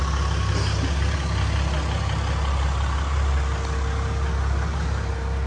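Vehicle engine running steadily, a low hum.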